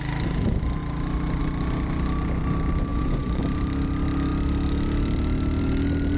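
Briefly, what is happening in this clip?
Motor vehicle engine running while driving.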